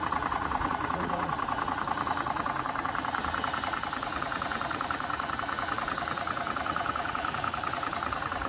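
Air Venturi Nomad II portable PCP compressor running steadily, its piston pump giving a fast, even mechanical chatter as it fills an air gun's reservoir.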